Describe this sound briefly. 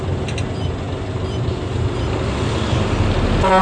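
Truck diesel engine running steadily, heard from inside the cab.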